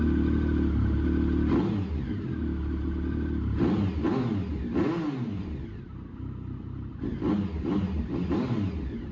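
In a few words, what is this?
motorcycle engine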